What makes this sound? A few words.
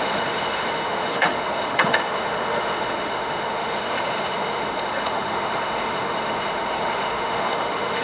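fish splashing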